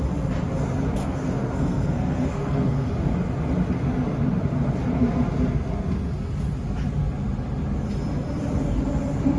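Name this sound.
train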